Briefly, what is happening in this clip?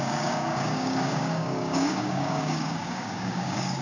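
Engines of several demolition derby cars revving and running together, their pitch rising and falling over and over as they push through the mud.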